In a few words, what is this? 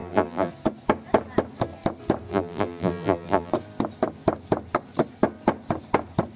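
food chopping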